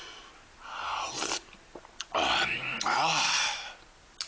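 A man slurping a spoonful of stew broth close to the microphone, then letting out a long, satisfied groan a couple of seconds later.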